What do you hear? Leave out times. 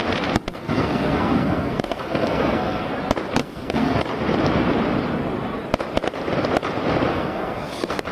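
Fireworks going off in the sky: frequent sharp bangs and crackling pops at irregular intervals over a continuous background din.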